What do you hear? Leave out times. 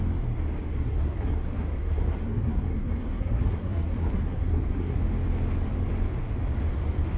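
Royal Enfield 650 parallel-twin motorcycle engine running steadily under way at highway speed.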